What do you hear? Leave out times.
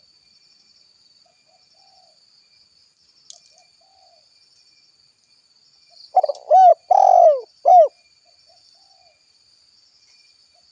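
Spotted dove (tekukur) cooing in the 'kuk 1' call type.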